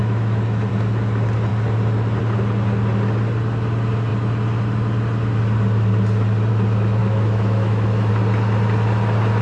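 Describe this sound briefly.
Cat D5 bulldozer's diesel engine running steadily with a low drone.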